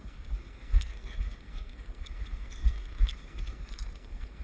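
Low rumble and irregular dull thuds from an action camera's housing being jostled as it moves, with wind on its microphone. The two loudest thuds come about a second in and near three seconds in.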